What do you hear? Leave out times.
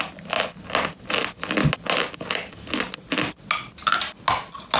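Close-miked crunching and chewing of a dry, crisp white dessert.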